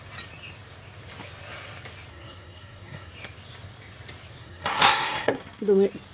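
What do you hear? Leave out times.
Fried fish and vegetable pieces tipped into hot simmering gravy in a kadai.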